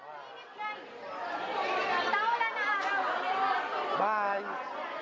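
Overlapping chatter of several voices talking at once, growing louder about a second in.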